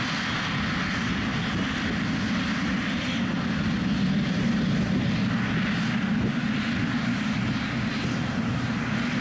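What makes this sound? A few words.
jet engine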